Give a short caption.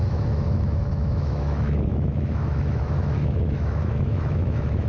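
Yamaha motorcycle engine running at high, steady revs at speed near its top speed.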